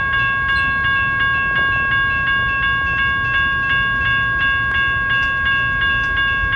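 Railroad grade-crossing warning bell ringing evenly, about three strikes a second, over a low rumble.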